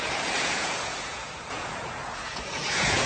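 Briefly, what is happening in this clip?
Small waves breaking and washing up a sandy shore.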